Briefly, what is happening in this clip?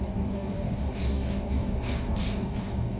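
Intercity passenger train running at speed, heard from inside the carriage.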